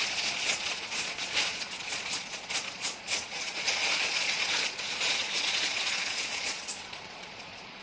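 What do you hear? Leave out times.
Papad frying in hot oil.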